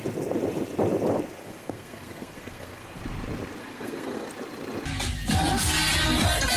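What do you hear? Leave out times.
Vehicle engines running with a steady low hum.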